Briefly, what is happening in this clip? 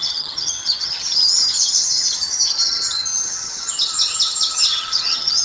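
Several woodland songbirds singing together in a dawn chorus: a continuous stream of high, quick chirps and warbles.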